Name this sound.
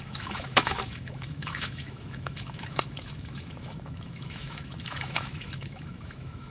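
water splashing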